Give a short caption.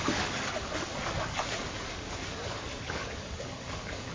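Reservoir water lapping and splashing at the edge, with irregular sharp slaps over a steady wash of water.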